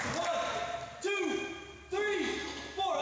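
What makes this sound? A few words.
wrestling ring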